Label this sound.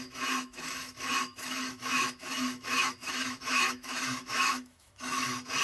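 saw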